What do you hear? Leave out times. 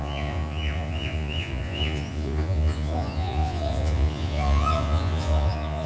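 Small birds chirping.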